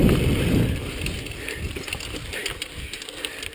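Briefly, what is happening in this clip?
Chumba VF2 mountain bike bouncing down a rocky trail: its frame, chain and parts clatter with sharp clicks as the tyres hit rock. Three loud spells of wind rumble on the microphone come with the faster stretches.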